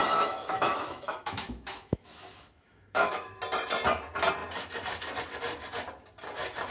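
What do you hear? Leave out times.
Cucumber being grated by hand on a metal grater.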